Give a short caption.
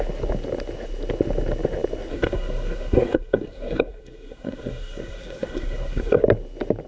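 Muffled underwater noise heard through a GoPro housing.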